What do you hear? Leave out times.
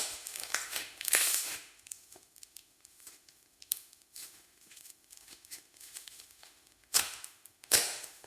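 Hands squeezing, stretching and poking a large glossy clear-based slime mixed with glitter and foam beads, giving a run of sharp sticky crackles and pops.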